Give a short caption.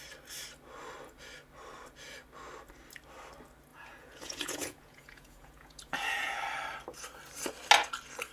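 Close-miked chewing of meat, with soft wet mouth clicks and crackles scattered throughout.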